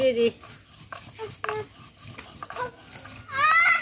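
A brief voice at the very start, then a dog's short, high-pitched whine near the end.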